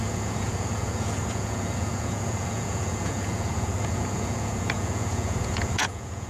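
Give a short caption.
Crickets trilling steadily in a high, even whine over a low, steady engine hum.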